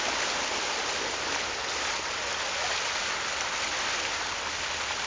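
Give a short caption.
Steady rush of shallow water flowing down a concrete dam spillway.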